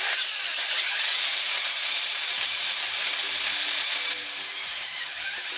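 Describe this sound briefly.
Handheld Bosch electric drill with a long extension bit running under load, boring through a gravel-filled wall.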